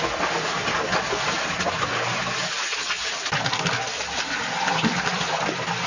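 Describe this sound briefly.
Water splashing in a small pool as swimmers move about in it, while a thin stream of water pours steadily into the pool from above.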